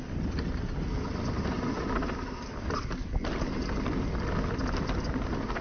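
Full-suspension enduro mountain bike riding down a dirt singletrack: steady low rumble of knobby tyres on the dirt and air rushing past the camera, with scattered clicks and rattles from the bike over bumps.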